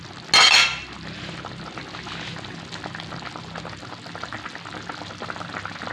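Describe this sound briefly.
Fish-and-tomato broth (asam pindang) boiling in a metal wok: a steady fine crackle of bubbles popping.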